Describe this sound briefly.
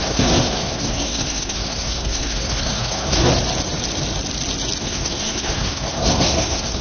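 Horizontal flow wrapping machine running: a steady high hiss.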